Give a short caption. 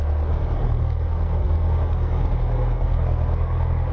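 Light single-engine propeller airplane's piston engine and propeller running during the landing roll-out, heard from inside the cockpit as a steady low drone.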